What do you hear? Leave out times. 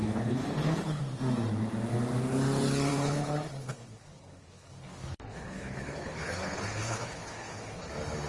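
Classic cars driving past one after another, their engines revving and rising in pitch as each pulls away, the sound broken off by several abrupt cuts.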